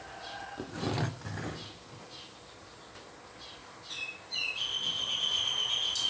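A bird calling: a few quick high chirps about four seconds in, then one steady high whistle held for about two and a half seconds. A soft knock about a second in.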